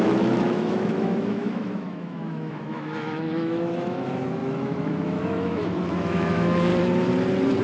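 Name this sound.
race car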